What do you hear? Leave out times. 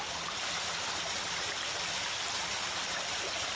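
Shallow rocky stream running over and between stones: a steady rush of flowing water with small splashes and trickles throughout.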